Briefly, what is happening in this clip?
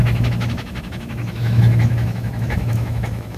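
A dog panting rapidly and steadily, in short quick breaths.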